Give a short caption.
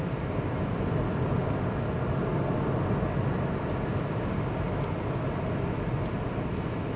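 A car being driven along a road, heard from inside the cabin: steady engine and tyre noise.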